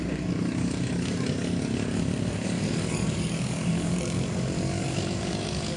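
A steady low mechanical drone with a constant pitch.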